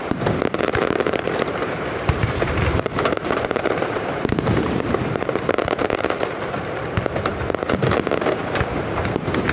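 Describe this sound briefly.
Aerial fireworks display by Pirotecnia López, firing without pause.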